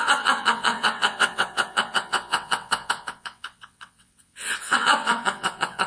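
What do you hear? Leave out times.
A woman laughing heartily in long bouts of quick, evenly pulsed 'ha-ha-ha'.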